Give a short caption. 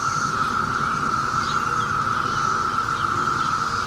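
Chorus of Brood X 17-year periodical cicadas.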